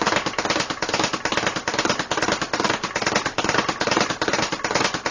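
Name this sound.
speed bag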